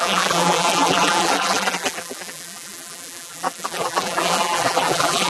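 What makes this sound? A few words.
handling noise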